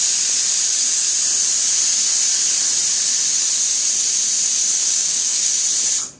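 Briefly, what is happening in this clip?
Pressure cooker whistle going off.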